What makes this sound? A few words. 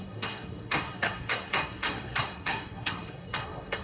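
spatula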